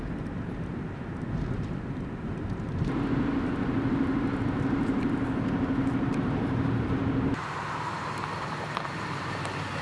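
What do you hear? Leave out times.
Car engine and road noise heard from inside a moving car, changing abruptly a few times.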